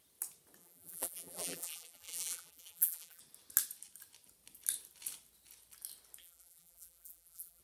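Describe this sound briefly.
A toy poodle puppy chewing and crunching a raw chicken wing.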